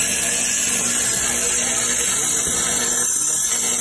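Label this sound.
angle grinder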